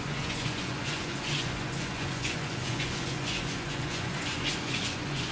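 Puppies scrabbling and rustling on blankets: irregular scratchy noises several times a second, over a steady low hum.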